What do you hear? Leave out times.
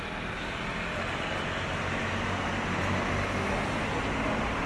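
Steady road traffic at a city intersection, cars running through.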